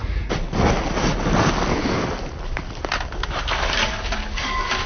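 A metal scoop shovel scraping into loose wood mulch, then mulch being flung off the shovel and sprayed into a planting bed, heard as a few rushing swishes with small clicks.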